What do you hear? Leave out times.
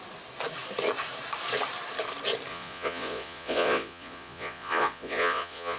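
A ladle stirring and scraping a thick curry around a clay pot in repeated irregular strokes.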